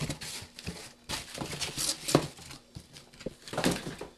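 Handling of a cardboard box and its packaging on a bench: irregular rustles, taps and knocks, the loudest about halfway through and again near the end.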